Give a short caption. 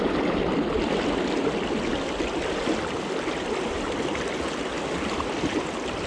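Fast river current rushing and splashing around a wading angler's legs, heard close to the water surface.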